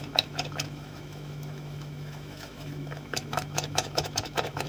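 A metal coil whisk stirring flour into beaten eggs in a glass bowl to make batter, its wire clicking against the glass. A few clicks come at the start, then it goes quieter, then a fast run of several clicks a second comes near the end.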